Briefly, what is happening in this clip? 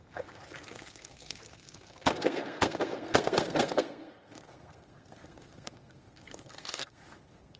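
Water running and splashing off a Robinson Armament XCR rifle as it comes out of the pond.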